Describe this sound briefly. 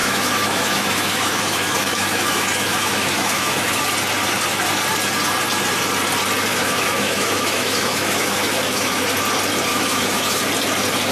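Steady running and splashing water from a reef aquarium's circulation, with a constant pump hum underneath.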